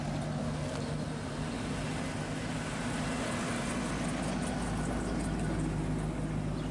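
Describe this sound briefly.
Classic muscle cars' engines and exhausts rumbling as the cars drive slowly past one after another.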